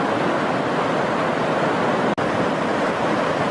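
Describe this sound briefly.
Shallow river rapids rushing over rocks: a steady, loud roar of white water.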